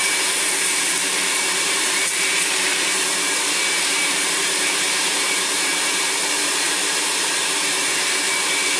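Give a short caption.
Hoover Senior 652A upright vacuum cleaner running steadily through its hose and above-floor tool, with its drive belt off so only the motor and fan are turning: a steady hum under a high whine and a rushing of air. A few brief ticks, as spilled rice is drawn up the hose.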